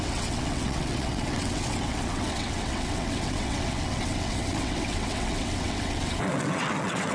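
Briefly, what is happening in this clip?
Homemade mini toy thresher machine running with a steady motor hum, while dry stalks fed into it are crunched and rustled by the drum.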